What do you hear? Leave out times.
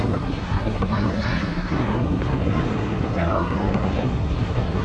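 Wind rushing over the action camera's microphone and skis hissing and scraping over packed snow while skijoring behind sled dogs.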